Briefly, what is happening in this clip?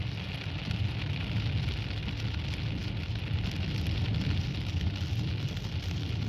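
Rain falling on a car's roof and windshield, heard from inside the car as a steady, dense patter with a low rumble underneath.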